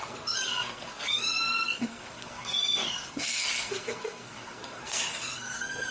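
Several young kittens mewing, thin high-pitched mews rising and falling one after another, the last one drawn out near the end. A few short breathy noise bursts come in between, the loudest about three and a half seconds in.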